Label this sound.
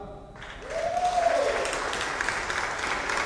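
audience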